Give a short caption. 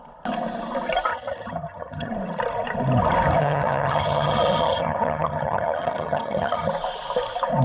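Scuba diver breathing through a regulator underwater.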